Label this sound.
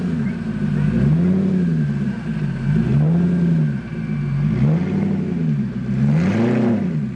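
car engine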